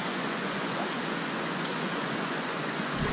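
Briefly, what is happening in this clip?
Wide river flowing steadily, an even rushing of water.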